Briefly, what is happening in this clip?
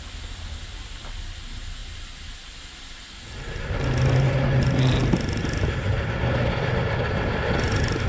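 Train rolling past close by on the rails.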